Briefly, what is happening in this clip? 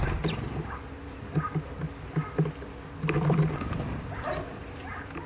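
European greenfinch pecking and cracking sunflower seeds at a feeder: irregular sharp clicks and taps of its beak on seeds and husks. A steady low rumble runs underneath.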